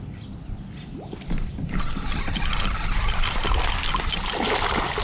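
Water splashing and churning at the surface. It is faint at first, then from about one and a half seconds in it turns into steady, fluttering splashing: a small bass hooked on a topwater popper, thrashing beside the kayak.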